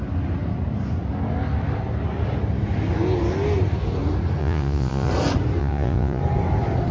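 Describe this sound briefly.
A field of street stock race cars running hard around a dirt oval track. The engines drone on together, and their notes rise and fall as cars go by, with a few louder passes.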